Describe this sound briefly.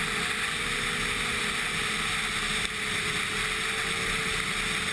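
Snowmobile engine running at trail speed, with wind and track noise.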